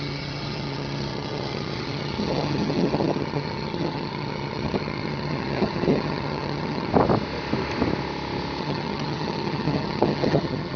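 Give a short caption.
Motorcycle engine running steadily while riding.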